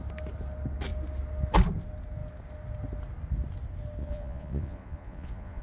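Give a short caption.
A low steady hum.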